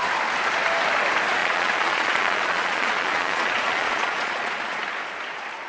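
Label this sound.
audience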